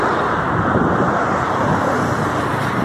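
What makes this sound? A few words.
road traffic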